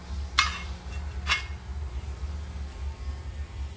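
Two sharp metallic clinks about a second apart, steel kitchen knives knocking against each other as one is handled on a display rack, over a steady low hum.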